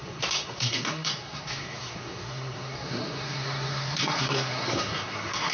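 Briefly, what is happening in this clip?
Steel tyre irons clinking against a metal wheel rim as a wide tyre is levered on by hand. The sharp metallic clinks come in several quick clusters.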